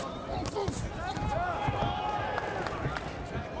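Ringside sound of a kickboxing bout: shouting voices from the crowd and corners over a steady arena murmur, with a sharp thud right at the start and a few softer thuds from the fighters in the ring.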